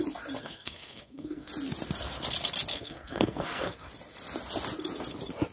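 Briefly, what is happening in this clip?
Rottweilers making short, low whines and grunts while jumping about close by, several times, with rustling movement noise through the snow.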